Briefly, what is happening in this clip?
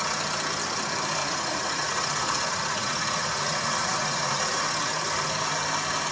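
Small model Stirling engine with a vertical crankshaft and horizontal flywheel running, with light rapid ticking from its moving parts.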